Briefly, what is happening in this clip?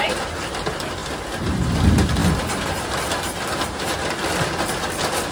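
Knife blade scraping the scales off a blanched iguana's skin on cardboard: a dense, rapid rasping of many short strokes.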